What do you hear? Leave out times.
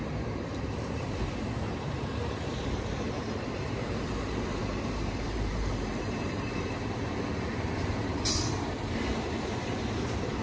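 Fire engine's diesel engine running as the truck pulls out of the station and drives off, slowly growing louder.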